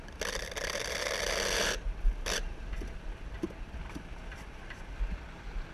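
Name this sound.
bale wrapper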